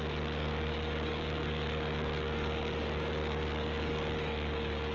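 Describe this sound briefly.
Electric motors and propellers of a small RC aircraft heard through its onboard camera's microphone: a loud, steady whine that drifts slightly in pitch, over a constant rushing noise.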